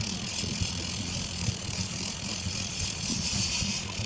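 Steady low rumble with an even hiss above it, from a small open boat at sea: wind on the microphone and the boat's motion on the water.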